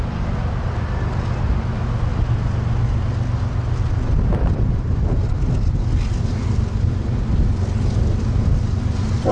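Diesel locomotives of an approaching freight train, a steady low engine rumble that grows slightly louder as they near, with wind buffeting the microphone. The lead locomotive's horn starts sounding just before the end.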